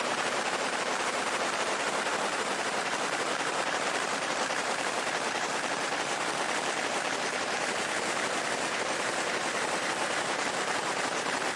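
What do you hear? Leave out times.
Fiber laser engraving a steel Glock 19 slide: a steady, dense, rapid crackling buzz as the pulsed beam marks the metal.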